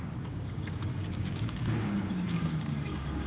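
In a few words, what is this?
vehicle engine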